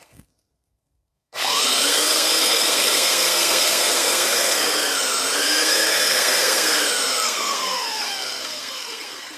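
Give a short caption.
Makita 9403 4x24-inch belt sander switched on and off several times: its motor and belt whine rising in pitch as it spins up, running steady, and falling away as it coasts down.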